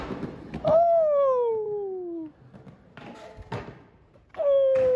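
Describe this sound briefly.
Skateboard wheels rolling on concrete with scattered clicks.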